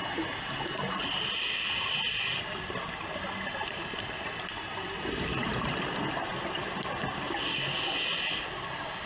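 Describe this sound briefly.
Scuba diver breathing through a regulator underwater: a short hiss of air on each inhale.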